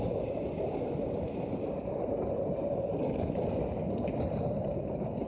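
Steady rush of wind on the microphone with mountain-bike tyres running on a wet road at high speed downhill.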